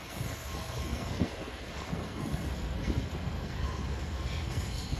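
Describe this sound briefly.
Two Freightliner Class 66 diesel locomotives, EMD two-stroke V12 engines running, pass at the head of an intermodal container train. A long rake of container wagons follows, rumbling by with wheel squeal.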